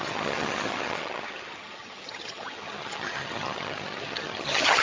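Seawater lapping and sloshing right against the microphone. The noisy wash eases off about two seconds in, then builds again.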